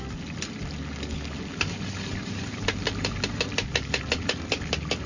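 Chicken pieces frying in hot oil in a karahi over a gas burner, above a steady low rumble. From about two and a half seconds in, the oil crackles and spits sharply, at about five pops a second.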